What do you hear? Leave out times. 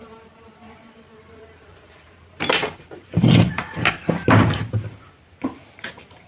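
Scattered metal clinks and knocks, a few of them sharp and loud, from a screwdriver and the metal housing parts of a Globe electric hand planer being taken apart by hand.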